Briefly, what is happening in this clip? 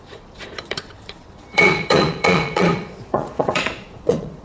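A mallet knocking repeatedly on a Citroën 2CV's rusty rear brake drum to free it from the hub. There are a dozen or so sharp knocks.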